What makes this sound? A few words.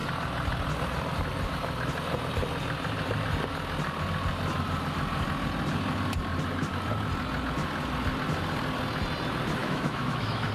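diesel engine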